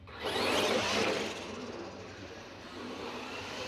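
Two radio-controlled monster trucks launching from the start line and accelerating away over a concrete floor, with motor whine and tyre noise. It starts about a third of a second in and is loudest around the first second.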